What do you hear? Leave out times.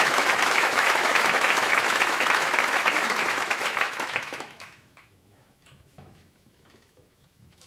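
Audience applauding.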